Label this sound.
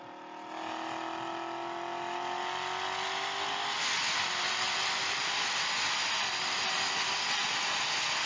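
car engine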